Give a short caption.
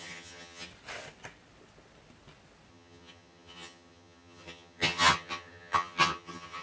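Packaging being handled: crinkling and rustling of plastic wrap and cardboard as a Blu-ray case is taken out of its box.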